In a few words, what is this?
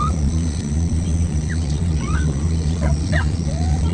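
animal calls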